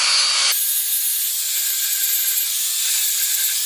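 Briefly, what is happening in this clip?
Angle grinder running with its disc pressed on a painted bicycle frame tube, grinding the red paint off to bare metal: a steady, high grinding hiss with a faint wavering motor whine. The sound changes abruptly a few times.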